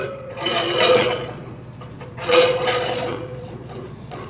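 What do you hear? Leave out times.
Steel spiral turbulators of a NIBE Biawar Pellux 200 pellet boiler being drawn up out of its fire tubes: metal clanking and scraping against the tube walls.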